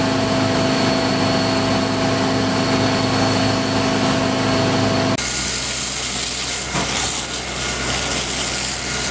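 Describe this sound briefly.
Fire pump engine running steadily at constant speed, with the hiss of water jets from fire hoses; the mix of engine hum and spray shifts a few times.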